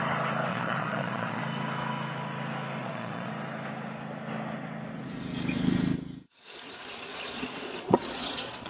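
Pickup truck engine running steadily under a wash of wind noise. It cuts off abruptly about two-thirds of the way through, giving way to quieter scraping with a couple of sharp knocks.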